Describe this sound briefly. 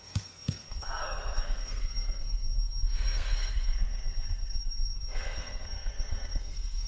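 A man breathing heavily, with several long, ragged breaths and sighs.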